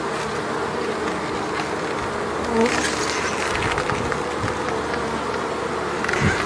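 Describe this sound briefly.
Western honeybees buzzing steadily over an open brood box of their hive, a low even hum.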